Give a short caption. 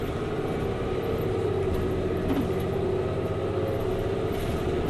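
Orion VII CNG transit bus with a Cummins Westport ISL G natural-gas engine and Allison B400R automatic transmission, running under way.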